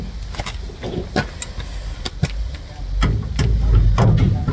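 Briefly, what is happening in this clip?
Metal clicking and rattling from a key blank, held in grips, being worked back and forth in a garage door lock cylinder to impression a key.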